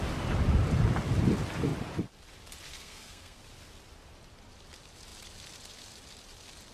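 Wind buffeting the microphone, a loud, gusting low rumble that cuts off abruptly about two seconds in. After that only a faint, steady hiss remains, with a couple of faint ticks.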